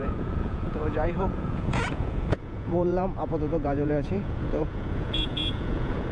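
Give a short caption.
Motorcycle riding along a highway at about 50 km/h: steady engine, road and wind noise on the rider's camera microphone, with muffled talk over it.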